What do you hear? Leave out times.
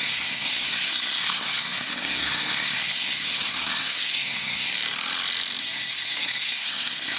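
Corded electric drill running, its bit cutting into a metal exhaust flange to enlarge a bolt hole.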